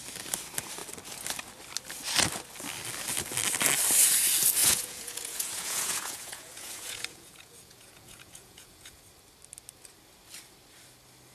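Crossbow bolt with a hunting broadhead being worked free of a stack of corrugated cardboard: cardboard scraping and tearing, loudest about three and a half to four and a half seconds in, with a couple of sharp knocks, then quieter rustling after the bolt comes out.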